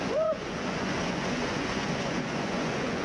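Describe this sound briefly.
Waterfall close by: a loud, steady rush of falling water.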